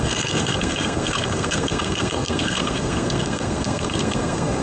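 A mating pair of small longhorn beetles (hosotora-kamikiri, Rhaphuma xenisca) making rapid, irregular tiny clicks and ticks, recorded very close, over about four seconds before they die away near the end.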